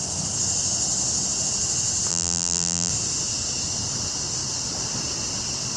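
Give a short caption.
Evening chorus of singing insects.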